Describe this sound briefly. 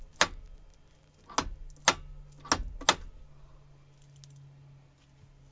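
Sharp metallic clicks and clacks at irregular intervals, with a few short rattles, as the collet closer and draw tube on an Atlas 10-inch lathe are worked and adjusted by hand.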